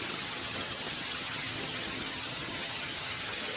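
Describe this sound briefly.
Steady, even hiss, strongest in the highest pitches, with a faint low hum underneath and no distinct events.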